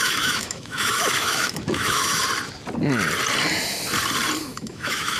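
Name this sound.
fishing reel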